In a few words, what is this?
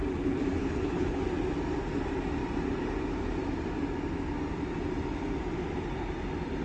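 train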